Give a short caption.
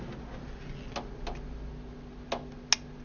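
A few sharp clicks, four in all.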